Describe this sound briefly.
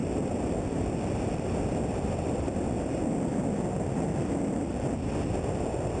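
Helicopter in flight: loud, steady rotor and engine noise mixed with wind rushing over the camera's microphone.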